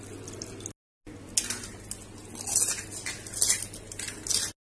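Kitchen utensil handling: a steel ladle clicking and scraping against a steel pot in short, irregular bursts over a low background hum. The audio drops out briefly twice.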